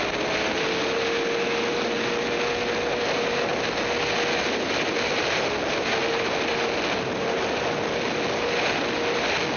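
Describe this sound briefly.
Arctic Cat 600 twin two-stroke snowmobile engine held at full throttle: a steady high drone whose pitch wavers only slightly, under heavy wind rushing over the microphone.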